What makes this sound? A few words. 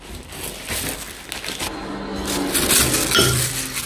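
spoon stirring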